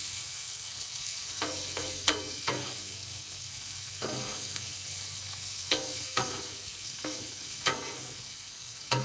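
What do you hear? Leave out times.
Sliced mushrooms and diced onions sizzling in oil and butter on a Blackstone steel flat-top griddle, while a metal spatula scrapes and clicks against the griddle as they are turned.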